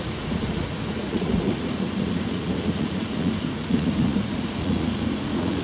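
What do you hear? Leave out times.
Steady rain falling, with thunder rumbling through it in several rolls.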